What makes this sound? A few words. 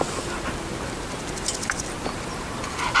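dog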